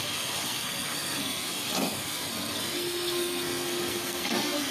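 Masala frying in a pressure cooker with a soft steady sizzle, and two brief soft thuds as raw chicken pieces are dropped in by hand. A faint steady hum joins about three seconds in.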